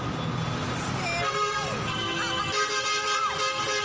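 Vehicle horn honking twice in traffic, a short blast and then a longer one of about a second and a half, over steady road noise.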